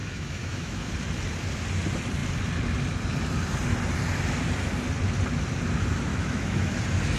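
Steady noise of a car driving on a snow-covered road, heard from inside the cabin: a low engine and road hum with an even tyre hiss, slowly getting louder.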